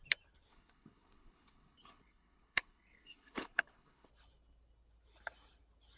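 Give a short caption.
Small screwdriver scraping and prying at the plastic housing of a Stihl MSA 120 C battery chainsaw, with about five sharp clicks and taps of plastic and tools in between.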